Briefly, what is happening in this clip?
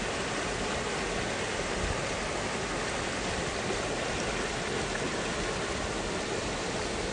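Small rocky stream rushing and splashing over stones in a steady, even rush of water.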